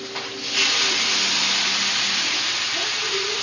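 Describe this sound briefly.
Food going into hot oil in a frying pan on a gas stove.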